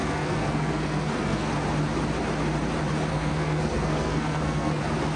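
Steady, loud machine drone with a constant low hum, running unchanged throughout.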